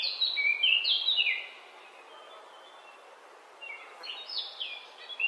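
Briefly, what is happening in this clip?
Birdsong: quick series of short chirping notes in three bouts, with faint hiss between them.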